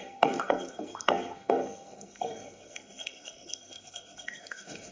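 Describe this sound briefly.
Wooden spoon stirring a thick mustard vinaigrette in a ceramic bowl.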